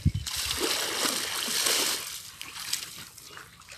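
Shallow canal water splashing and sloshing as people wade and handle a gill net, dying down after about two seconds.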